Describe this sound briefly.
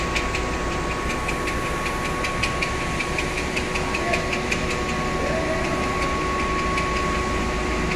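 Machinery of a fortified rice extruder production line running together, a steady mechanical drone with a few constant hum tones.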